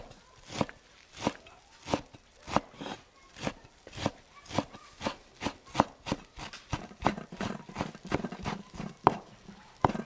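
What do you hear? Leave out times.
A large kitchen knife chopping fresh leafy herbs on a wooden cutting board.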